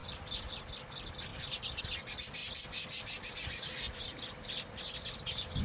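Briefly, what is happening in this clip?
A flock of baya weavers chattering at their colony of hanging woven nests.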